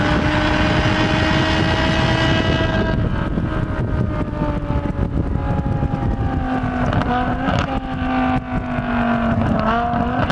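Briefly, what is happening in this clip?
BMW M6's engine driven hard on a race track.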